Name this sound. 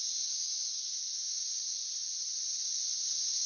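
insects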